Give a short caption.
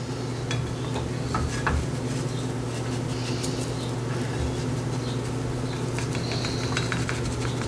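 Cookware and utensils clattering while cooking.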